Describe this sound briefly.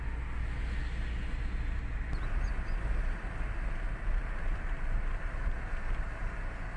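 Steady rumble of a car driving, with engine and road noise heard from inside the cabin.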